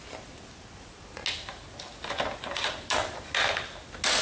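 Quick-detach optic mount being seated on a rifle's top rail and locked down: a string of about half a dozen sharp metal clicks and knocks, starting about one and a half seconds in, the loudest near the end.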